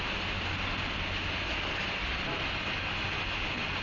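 Steady, even hiss of background noise with a low hum underneath and no distinct events.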